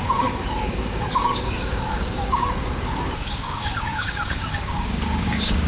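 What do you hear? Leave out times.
Wild-area ambience: insects trilling steadily on high continuous tones, with repeated short bird chirps.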